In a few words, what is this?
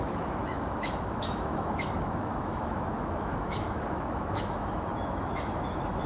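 woodpecker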